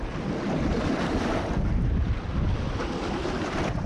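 Canal water washing over the stones at the bank's edge, with wind buffeting the microphone.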